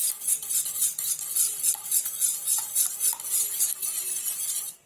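Metal wire whisk beating eggs in a plastic bowl: quick, even strokes of the wires through the egg and against the bowl. The strokes stop about four and a half seconds in, then come back in one short burst near the end.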